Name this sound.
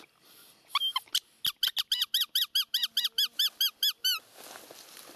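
deer call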